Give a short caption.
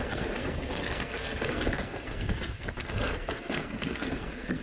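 A mountain bike descending a rough downhill trail at speed. Tyres rumble over dirt, and the bike clatters and knocks over bumps, with wind rushing on the microphone.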